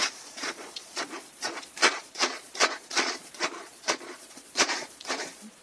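Persian cat snorting and sniffling with her nose down at a sheet of paper: quick short sniffs, about two or three a second, that stop shortly before the end.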